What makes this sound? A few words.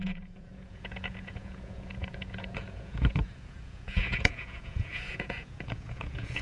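car engine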